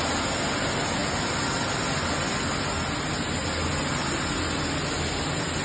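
Plastic film pelletizing line running: a steady, dense machine noise with a low hum underneath.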